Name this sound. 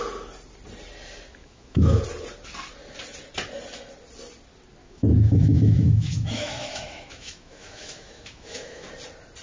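breathing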